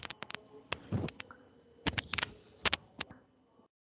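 A series of sharp, irregular clicks and taps in small clusters, with a short low vocal sound about a second in.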